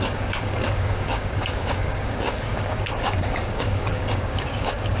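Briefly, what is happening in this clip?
Close-miked chewing of crunchy food: irregular crisp crunches and small mouth clicks.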